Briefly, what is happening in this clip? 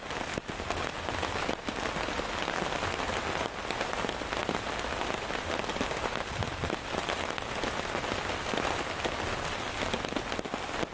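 Heavy, unbroken rain falling steadily on a canvas camping tarp overhead and the wet grass around it.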